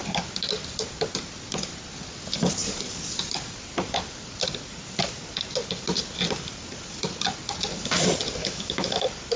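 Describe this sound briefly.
Irregular light clicks and taps of a plastic hook and fingers working rubber bands on a plastic Rainbow Loom's pegs, as the bands are pulled back and looped forward.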